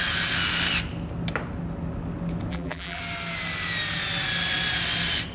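Small cordless electric screwdriver driving screws into a plug's housing, running in two spells of a couple of seconds each. Its whine drops slowly in pitch as the motor slows under load, with a few clicks in the pause between.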